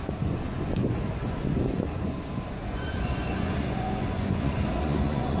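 A Croydon Tramlink Bombardier CR4000 tram rolls slowly into the stop and passes close by: a steady low rumble of wheels on street rails, with faint thin whining tones above it.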